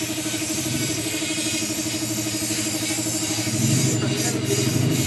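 An engine idling steadily, a regular pulsing drone that grows louder about three and a half seconds in.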